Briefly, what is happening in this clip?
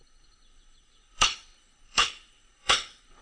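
An axe splitting firewood on a chopping stump.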